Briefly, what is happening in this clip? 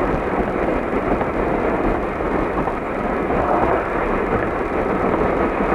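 Steady road noise of a car driving at highway speed, heard from inside the cabin.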